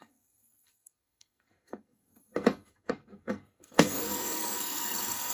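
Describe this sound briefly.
Cordless electric screwdriver running in short spells to back out small screws.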